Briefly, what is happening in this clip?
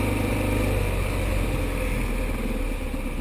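Motorcycle engine running steadily while riding at low speed.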